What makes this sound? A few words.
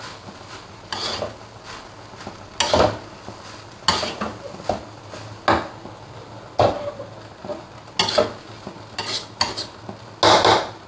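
wok spatula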